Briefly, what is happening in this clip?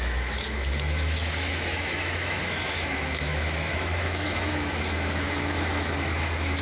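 Heavy diesel engine running with a steady low rumble, joined by a few sharp knocks.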